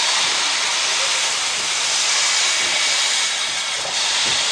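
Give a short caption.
GWR Large Prairie 2-6-2 tank locomotive 4144 with its cylinder drain cocks open, blowing steam in a loud, steady hiss.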